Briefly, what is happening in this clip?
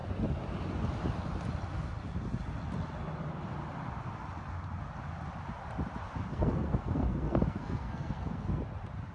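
A horse urinating: a long, steady splashing stream hitting the ground, mixed with wind rumbling on the microphone.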